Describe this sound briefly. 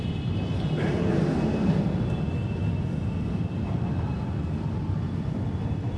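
A steady low rumble of background noise.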